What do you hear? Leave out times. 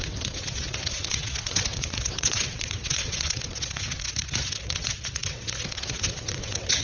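Large wood bonfire crackling, with many sharp pops and snaps at irregular intervals.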